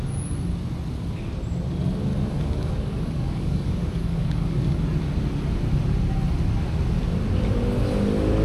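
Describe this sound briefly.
A vehicle engine running with a steady low rumble.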